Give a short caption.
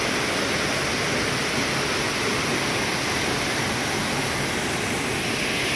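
Steady rush of turbulent water pouring down a concrete spillway channel below an earth dam's flow-regulating outlet.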